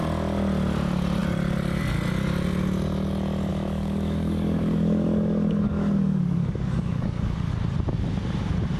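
Small motor scooter engine pulling away and running at a steady throttle. The pitch drops about six and a half seconds in as it eases off.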